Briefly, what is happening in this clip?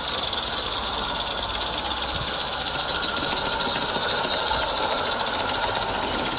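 Roundhouse live steam garden-railway locomotive running.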